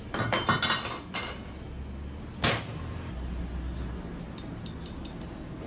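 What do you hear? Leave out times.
Steel pieces clanking on a steel workbench as they are handled and set down.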